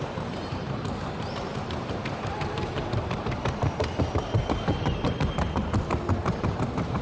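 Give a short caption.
A trocha Colombiana mare's hooves beating on the wooden boards of the hard track in the fast, even two-beat trocha gait.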